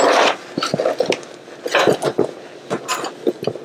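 Rustling and scraping of a person sliding under a truck on cardboard laid over concrete, stopping about half a second in; then scattered light clicks and knocks from handling as he settles underneath.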